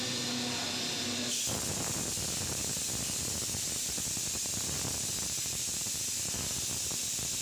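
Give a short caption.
CNC milling machine cutting a metal mould under coolant mist: a steady machine hum with several tones, overlaid by the hiss of the mist spray.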